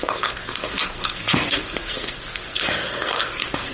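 Kitchen scissors snipping through the shell of a king crab leg: a handful of quiet, scattered snips and cracks.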